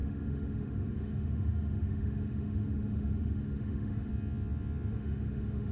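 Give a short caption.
Steady cabin noise of an Airbus A340-300 heard from inside: a constant low rumble from the four CFM56 engines and airflow, with a steady droning engine tone and fainter high steady tones over it.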